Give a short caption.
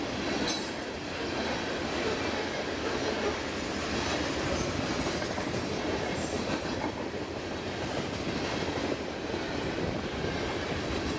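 Loaded coal hopper cars of a unit coal train rolling past at a steady pace: a continuous loud rumble and clatter of steel wheels on the rails. A few brief, sharp, high metallic sounds cut through it.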